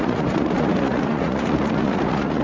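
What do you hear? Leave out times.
Loud, steady wind noise buffeting the microphone on a moving motorcycle, with the bike's running and road noise blended underneath.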